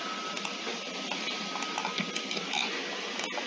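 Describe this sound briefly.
Scattered clicks of a computer mouse over a steady room hiss.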